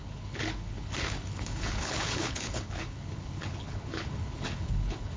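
Close crunching of tortilla chips being chewed, as irregular crackles, densest about one and a half seconds in.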